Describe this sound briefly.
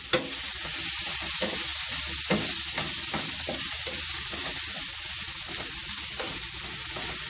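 Stir-fried celtuce, hard bean curd and preserved radish sizzling in a wok.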